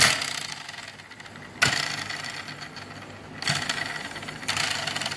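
Plastic blocks on a VTech Turn and Learn Cube's roller bars spun by hand, four times, each spin a burst of rapid clicking that fades as the block slows. A short loud knock comes near the end.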